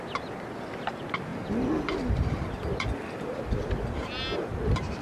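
Goats bleating a few short times, the call near the end higher-pitched, with several sharp clicks scattered through, the loudest about three seconds in.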